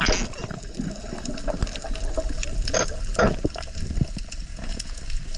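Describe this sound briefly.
Water sloshing and gurgling around a camera held in or at the surface of the sea while spearfishing.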